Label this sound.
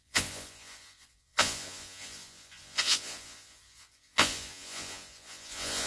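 chopping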